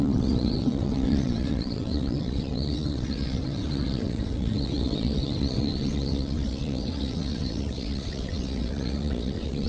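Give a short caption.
Small birds chirping and twittering again and again over a low, steady background rumble.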